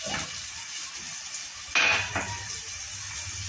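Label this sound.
spatula stirring pot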